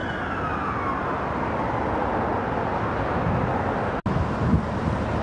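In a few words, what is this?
siren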